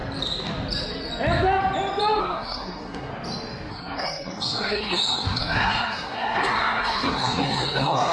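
Basketball bouncing on a hardwood gym floor during play, with shouting voices ringing in the large hall; crowd noise thickens over the last few seconds.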